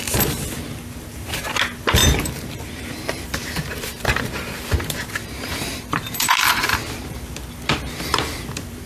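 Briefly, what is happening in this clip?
Handling noise from a Holzfforma G388 chainsaw on a workbench: scattered light clicks, taps and knocks as a hand grips and moves over the saw's front handlebar.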